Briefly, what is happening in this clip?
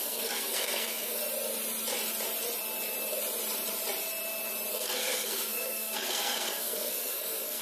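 Electric hand mixer running steadily on its stand bowl, beaters whipping a coffee mixture for dalgona: a continuous motor hum with a few scattered clicks.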